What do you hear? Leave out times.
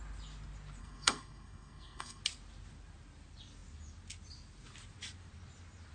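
Mostly near silence.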